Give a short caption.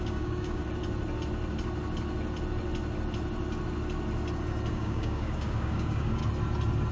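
CLAAS Axion 850 tractor's six-cylinder diesel engine running steadily at road speed, heard from inside the cab as a low drone.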